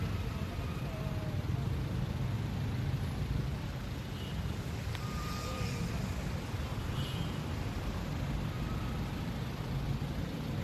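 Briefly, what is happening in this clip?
Heavy road traffic with vehicle engines running.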